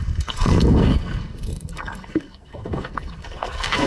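Water splashing and sloshing at the side of a boat as a hooked fish thrashes at the surface and is gaffed, with a few knocks. The loudest surge comes about a second in, and a sharp splash comes at the very end.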